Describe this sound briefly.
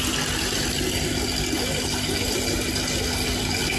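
Steady rush of water running into a koi pond.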